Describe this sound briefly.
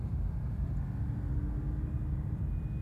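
Steady low engine rumble.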